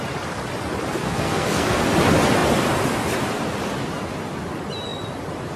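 Sea surf washing onto a shore, one wave surging louder about two seconds in before easing off.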